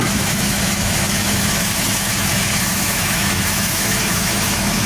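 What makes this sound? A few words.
frying food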